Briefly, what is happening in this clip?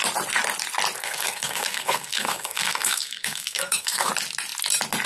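Small metal wire whisk beating ghee and ice cubes in a glass bowl: rapid, continuous clicking and scraping of metal against glass and ice.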